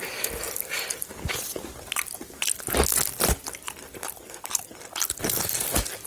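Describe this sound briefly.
Close-miked eating by mouth: irregular crisp crunches and wet chewing as crunchy food and curry with rice are bitten and chewed, a few louder crunches standing out.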